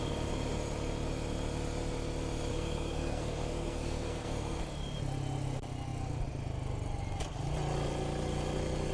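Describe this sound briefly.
Quad (ATV) engine running under way. Its note shifts several times.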